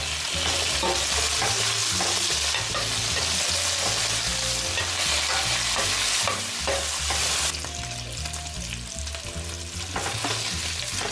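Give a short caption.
Bacon frying in a stainless steel pan, sizzling, with a metal slotted spatula clicking and scraping against the pan as the pieces are stirred.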